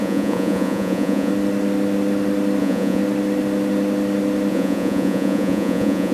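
A steady, unchanging hum made of a few fixed tones.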